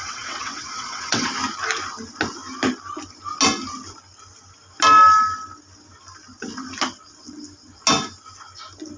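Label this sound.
cooking wok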